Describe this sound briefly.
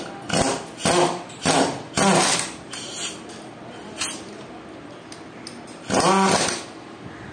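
Ratchet wrench clicking in short bursts, about ten in all, as it is swung back and forth to run bolts into a gearbox's shift housing.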